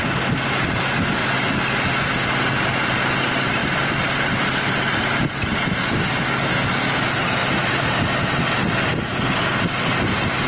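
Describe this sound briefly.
John Deere 7810 tractor's diesel engine running steadily under load, towing a Strautmann Vitesse silage loader wagon that is lifting grass.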